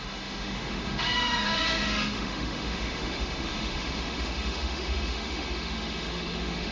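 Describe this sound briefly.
A heavy vehicle crossing a road bridge, its engine rumbling low and steady.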